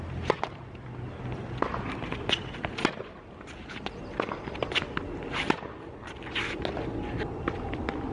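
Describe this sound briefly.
Tennis rally on a hard court.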